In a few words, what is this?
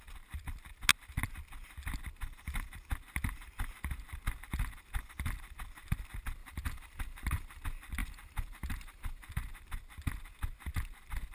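footsteps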